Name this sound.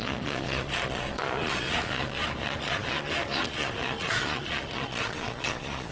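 hand saw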